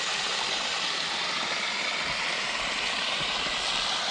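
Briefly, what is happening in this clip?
Steady rushing of running water, an even hiss without breaks.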